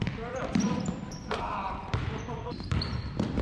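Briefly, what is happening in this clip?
A basketball bouncing on a hardwood gym floor, several uneven knocks, mixed with short high squeaks from sneakers during a pickup game.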